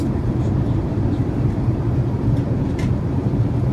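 Steady low drone of an Airbus airliner's cabin in flight, the engine and airflow noise holding an even level. Two faint clicks come through, one near the start and one about three seconds in.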